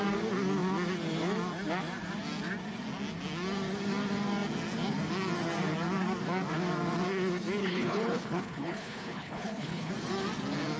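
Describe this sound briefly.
Several 125cc two-stroke motocross bikes racing past one after another, their engines revving up and down as they rise and fall in pitch over a steady drone of more engines around the track.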